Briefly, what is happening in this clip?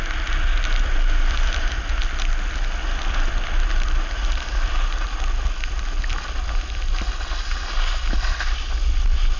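Wind rushing over the microphone of a pole-held GoPro Hero 3 while riding downhill, with the steady hiss and scrape of a snowboard sliding over snow.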